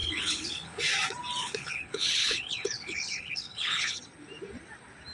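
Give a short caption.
Birds chirping and calling.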